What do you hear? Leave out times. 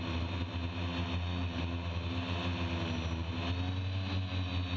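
DJI F450 quadcopter's electric motors and propellers whining steadily, picked up by the camera riding on the drone.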